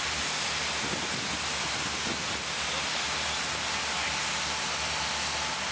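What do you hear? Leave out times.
High-volume fire monitor water streams rushing and spraying, a steady wash of falling water over a low, steady engine-like drone from the pumping equipment.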